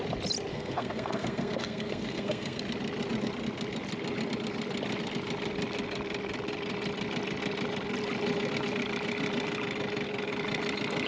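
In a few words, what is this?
boat engine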